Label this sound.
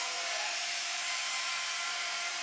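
machinery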